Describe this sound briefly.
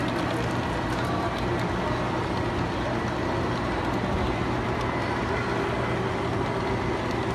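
Large-scale model train, a red locomotive hauling a string of boxcars, running past on its track with a steady rolling noise.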